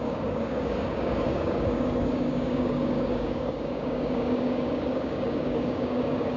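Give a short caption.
A Class 91 electric locomotive hauling Mark 4 coaches runs into the platform with a steady electric hum.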